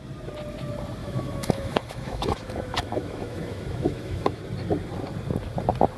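Low road rumble inside a moving car, with irregular sharp ticks and taps scattered over it; one louder click comes about a third of half a second in.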